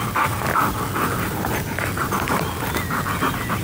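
A dog panting faintly in quick repeated breaths, with a few short sharp clicks.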